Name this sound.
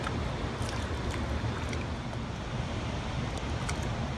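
river water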